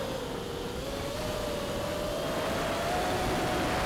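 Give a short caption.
FPV quadcopter's four brushless motors (Cobra CP2205 2300kv) spinning 5-inch DAL props, a buzzing whine over prop-wash and wind hiss, heard through the onboard camera.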